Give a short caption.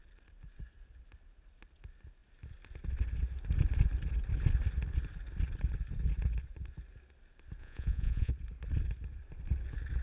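Mountain bike descending a dirt and gravel trail at speed: tyres crunch over the loose surface and the bike rattles with frequent small knocks. Wind rumbles on the microphone in surges, louder at some moments than others.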